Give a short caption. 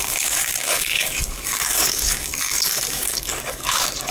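Crispy fried chicken drumsticks bitten and chewed close to the microphones.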